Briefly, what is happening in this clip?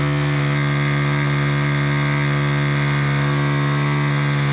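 RC Cub model airplane's motor and propeller running at a steady, unchanging throttle in flight, heard loud and close from inside the model's cabin.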